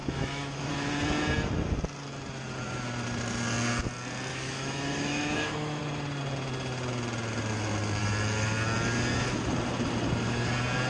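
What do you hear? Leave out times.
Vortex Mini Rok 60 cc two-stroke kart engine at race pace, heard close from the kart itself.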